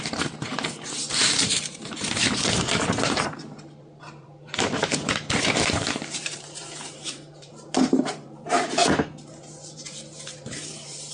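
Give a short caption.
Packaging being handled and torn open in an unboxing: intermittent tearing and crinkling of packing material, with a few sharp knocks.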